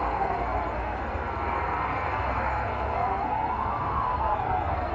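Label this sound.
siren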